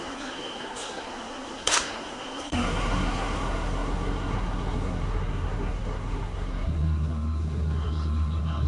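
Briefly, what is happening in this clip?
Outdoor ambience.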